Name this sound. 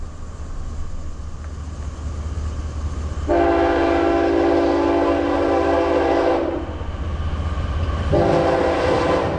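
train horn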